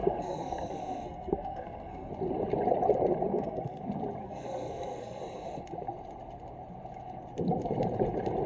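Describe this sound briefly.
Scuba regulator breathing heard underwater.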